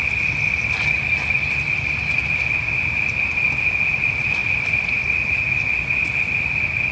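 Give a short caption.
A cricket-like insect trilling steadily at one high pitch, with a few faint scattered clicks.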